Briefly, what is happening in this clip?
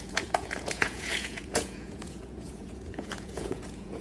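Packaging being crinkled and torn open by hand.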